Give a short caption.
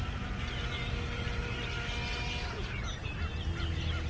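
Waterfowl calling by the water: many short chirps and honks overlapping.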